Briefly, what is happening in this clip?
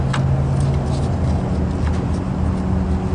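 Steady low hum of an idling vehicle engine, with a few sharp plastic clicks and taps as a headlight assembly is pushed and fitted into place.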